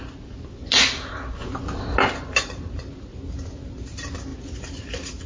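Containers handled on a table: a sharp click about a second in, a smaller click a little after two seconds, then a few faint taps.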